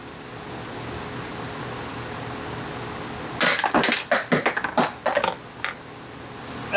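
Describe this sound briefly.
Metal washers, nuts and bolts and plastic seat-belt retractors being set down on a rubber floor mat.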